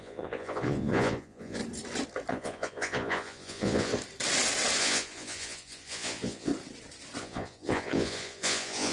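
Gift wrapping crinkling and tearing as a present is unwrapped by hand, in irregular rustles with a few knocks, and a longer tear about halfway through.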